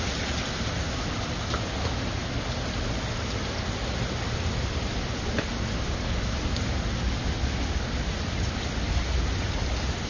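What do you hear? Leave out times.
Heavy rain falling steadily on gravel, grass and a wet street.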